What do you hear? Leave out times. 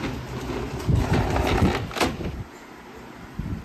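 Stacked plastic stools and metal-legged folding tables being shifted and set down on brick paving.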